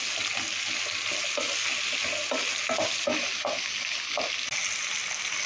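Sliced onions, green chillies and curry leaves sizzling steadily in hot oil in a pan, stirred with a wooden spatula that knocks against the pan several times in the middle.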